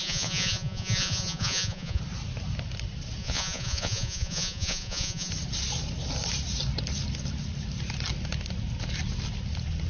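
Hands rubbing coarse salt over the scaly skin of whole redfish in a wicker basket: irregular gritty scraping strokes with many sharp ticks of salt grains.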